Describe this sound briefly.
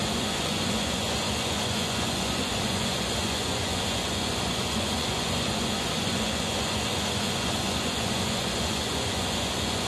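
Steady noise test signal played loud through the JBL SRX PA loudspeakers into the hall, as used for a Smaart Live system measurement.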